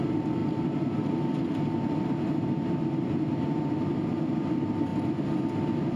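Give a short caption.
Steady cabin noise of a Boeing 767-300ER in flight: the even rushing sound of its Rolls-Royce RB211 jet engines and the airflow, heard from a seat beside the wing, with a thin steady tone running through it.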